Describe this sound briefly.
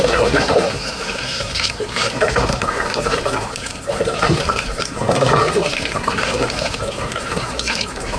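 Kayak paddling on calm water: the paddle blades dip in stroke after stroke, and water trickles and drips off them.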